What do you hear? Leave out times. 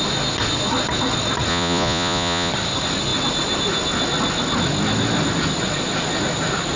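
Steady high-pitched chorus of insects.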